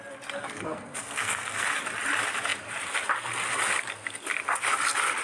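Many people talking at once, indistinct, with spoons and ceramic plates clinking now and then.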